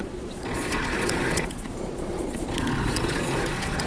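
Fishing reel being cranked in two spells, a mechanical whirring with fine clicks, as a hooked fish is reeled in.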